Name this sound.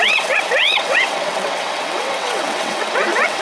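hyena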